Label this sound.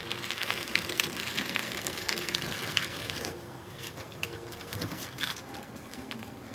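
vinyl sheet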